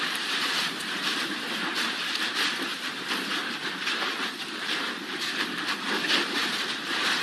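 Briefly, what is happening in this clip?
Lava fountaining from a Kilauea fissure vent: a loud, steady rushing noise of gas and molten rock jetting out, with constant sharp crackling and popping of spatter.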